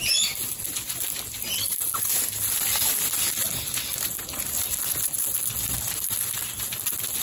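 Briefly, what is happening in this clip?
Several guinea pigs chewing and crunching raw carrot slices and celery, a steady patter of small crisp crunches with hay rustling under them.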